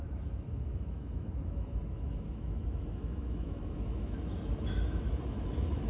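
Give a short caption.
New York City subway train pulling into the station, its rumble growing louder.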